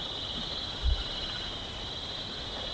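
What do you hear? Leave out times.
Common grasshopper warbler reeling: one unbroken high trill held on a steady pitch.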